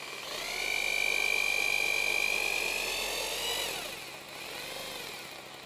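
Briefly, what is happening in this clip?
Electric drill boring through plasterboard through a Kärcher DDC 50 suction dust catcher.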